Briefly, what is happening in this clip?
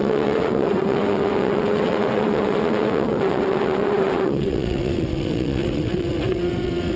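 Kawasaki ZX-10R's inline-four engine heard from on board with wind roar: high revs and upshifts down the straight.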